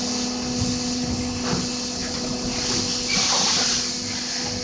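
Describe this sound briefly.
Armour injection moulding machine running its cycle for thin-wall containers with in-mould labelling: a steady hum under two longer hisses of air and a few short knocks as the mould and label robot move.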